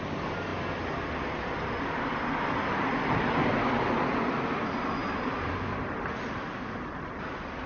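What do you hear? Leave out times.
A road vehicle passing in the street.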